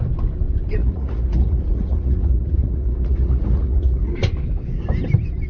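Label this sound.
wind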